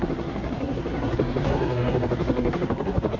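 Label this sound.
helicopter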